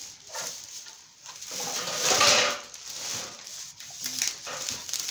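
Paper rustling and crinkling as the grill's assembly instruction sheet is handled, swelling to its loudest in the middle. A few short, soft low tones come in near the end.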